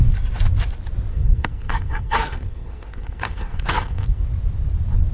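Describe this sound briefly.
A knife shaving thin curls off a split stick of dry wood.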